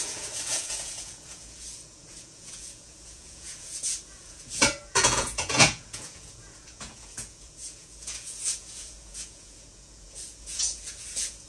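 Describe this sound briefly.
Scattered clinks and knocks of kitchenware, dishes, a metal pot lid and utensils being handled on a counter.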